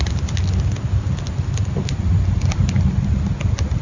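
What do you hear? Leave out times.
Small campfire of dry twigs and wood shavings catching and burning, with sharp crackles and pops that grow more frequent as the flames take hold, over a low rumble.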